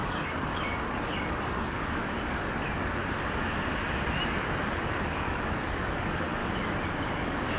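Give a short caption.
Outdoor ambience.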